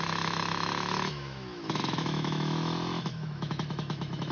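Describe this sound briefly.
Two-stroke engine of a Kawasaki Ninja-based drag bike held at high revs.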